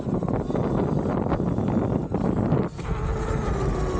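Wind buffeting the microphone with road noise from a Sur-Ron electric dirt bike ridden along a tarmac lane. About three seconds in the wind noise drops and a faint steady whine from the bike's electric motor comes through.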